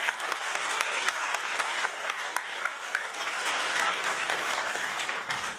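Audience applauding, a dense clatter of many hands clapping that thins out near the end.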